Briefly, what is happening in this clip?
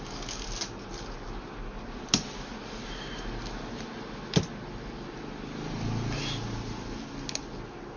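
Small handling sounds of a steel razor blade scraping and clicking against the metal grille of a handheld karaoke microphone.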